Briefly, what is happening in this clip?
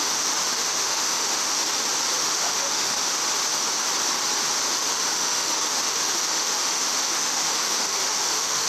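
Steady, even outdoor background hiss with no distinct events, strongest in a high band.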